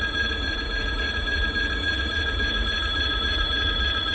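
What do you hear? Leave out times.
Distant 2TE116 twin-section diesel locomotive running with a freight train: a steady low rumble with a steady high whine over it, slowly growing a little louder as it approaches.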